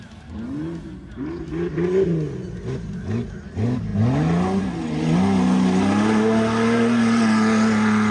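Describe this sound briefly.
Off-road race vehicle's engine revving hard on a steep dirt hill climb.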